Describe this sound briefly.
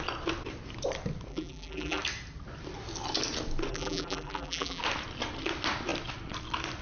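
Close-miked chewing of juicy raw fruit (grapes, blackberries and blood orange): wet squelching bites with frequent sharp clicks throughout.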